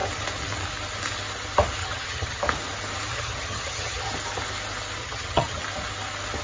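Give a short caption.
Rice sizzling in oil in a nonstick frying pan as a wooden spoon stirs it.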